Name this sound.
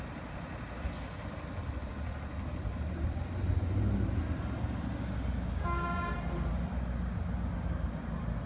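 bus engine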